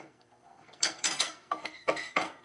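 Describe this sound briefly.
Metal tooling clinking and clanking at a milling machine spindle as a half-inch collet and a drill chuck are fitted.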